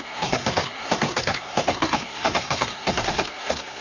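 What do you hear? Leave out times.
Full-automatic gunfire from an AK-pattern rifle and a pistol.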